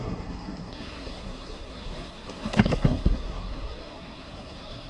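Wind rumbling on the microphone while moving along a country lane, with a couple of sharp knocks close together about three seconds in.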